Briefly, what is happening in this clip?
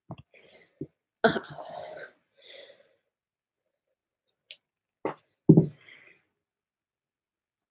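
A string of short, sudden handling noises close to the microphone.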